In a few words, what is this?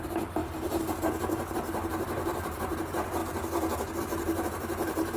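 colored pencil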